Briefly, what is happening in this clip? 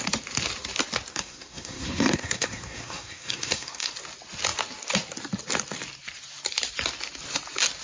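Disposable gloves being pulled onto the hands and adjusted: repeated crinkling and sharp snapping of thin glove material.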